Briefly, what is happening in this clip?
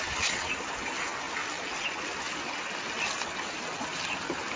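Pork belly frying in hot oil in a large wok, with a steady sizzle.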